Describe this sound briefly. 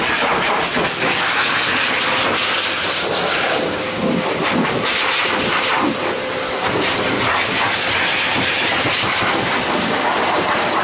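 High-velocity dog dryer (waterblazer) blowing a steady hiss of air over a bobtail's coat. The rush of air wavers in strength, and a faint high tone runs under it.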